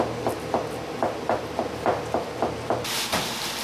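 Kitchen utensil knocking in a steady rhythm, about four strikes a second, then a steady hiss that starts suddenly near the end.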